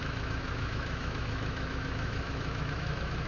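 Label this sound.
diesel engine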